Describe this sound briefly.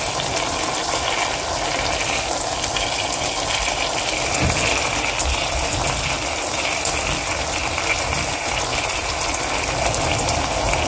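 Eggs frying in olive oil in a stainless steel skillet: a faint, steady sizzle with scattered small crackles.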